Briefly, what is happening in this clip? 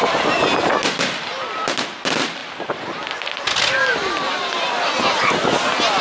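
Fireworks display.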